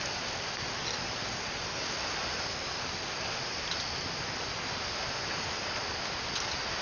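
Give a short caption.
Insects chirring steadily at one high pitch.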